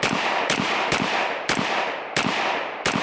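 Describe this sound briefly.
Sig Sauer M400 AR-15 rifle firing 5.56 green-tip rounds in quick semi-automatic succession.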